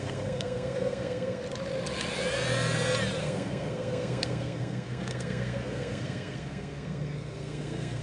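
Steady motor-vehicle hum, with an engine sound that rises and falls in pitch about two and a half seconds in, and a few light clicks.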